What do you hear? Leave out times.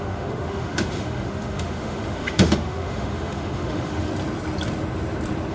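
Pot of water heating on the stove toward the boil.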